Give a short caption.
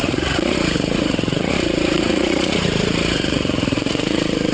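Dirt bike engine running as it is ridden along a trail, its pitch rising and falling with the throttle.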